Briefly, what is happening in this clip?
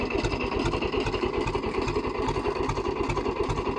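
Boat engine on a hauled-out sterndrive boat running steadily with an even rapid pulse.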